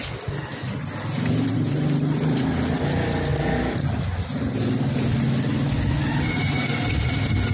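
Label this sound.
vehicle engine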